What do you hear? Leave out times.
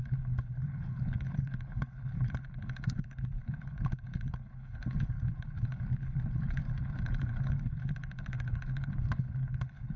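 Mountain bike rolling over a leaf-covered dirt trail, heard through a GoPro action camera mounted on the rider or bike: a steady low rumble of tyres and wind, with scattered sharp clicks and rattles as it goes over bumps.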